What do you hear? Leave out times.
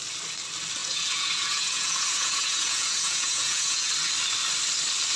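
Salmon fillets frying skin side down in olive oil on low heat in a nonstick pan.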